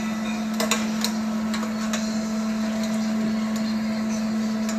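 A steady mechanical hum of running kitchen equipment, with a few light clicks of metal tongs against a stainless steel roasting tray in the first two seconds as the beef is turned.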